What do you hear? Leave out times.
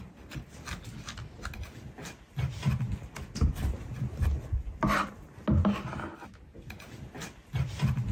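Large kitchen knife cutting a melon on a wooden cutting board: scattered knocks of the blade against the board.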